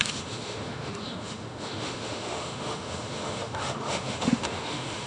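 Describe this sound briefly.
A putty knife blade scraping faintly along a wooden door jamb, lifting off primer.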